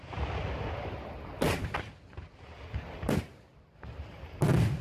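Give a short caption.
Daytime aerial firework shells bursting overhead in over a dozen sharp, loud bangs at uneven spacing, each trailing off in an echo. They are smoke-and-report shells, seen only as white puffs in the daylight sky.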